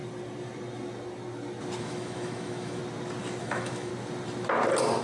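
Light knocks of wooden propeller parts being handled on a wooden workbench over a steady background hum, with a louder brief clatter about four and a half seconds in.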